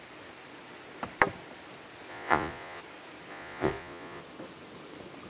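A machete chopping into a wooden branch: four sharp, unevenly spaced knocks, two close together about a second in, one a second later and one more about three seconds in, over a steady background hiss.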